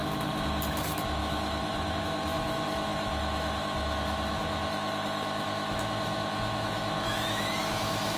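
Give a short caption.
Small electric air pump running steadily with a motor hum, inflating a foam-filled self-inflating camping mattress.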